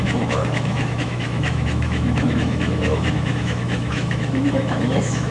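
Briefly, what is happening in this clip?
Greyhound panting rapidly and rhythmically, with no break, over a steady low hum.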